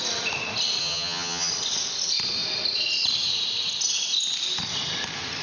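Basketball game in a large echoing sports hall: sneakers squeaking again and again on the court floor, a ball bouncing, and players' voices.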